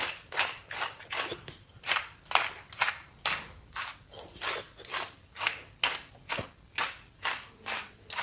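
Hand-twisted pepper mill grinding black peppercorns: a short grating crunch with each twist, about two a second, in a steady rhythm.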